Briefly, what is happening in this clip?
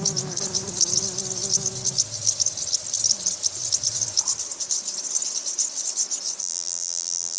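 A chorus of crickets chirping in dry meadow grass: a dense, steady, high-pitched shimmer of many insects. Faint low rumbling runs under it for about the first two-thirds.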